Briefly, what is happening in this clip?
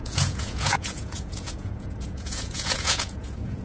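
Chef's knife chopping onion and carrot on a wooden cutting board.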